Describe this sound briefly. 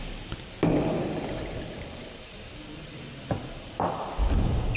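A few sharp knocks echo around an indoor real tennis court.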